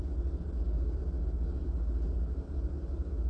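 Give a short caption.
Steady low rumble and hiss of distant ocean surf.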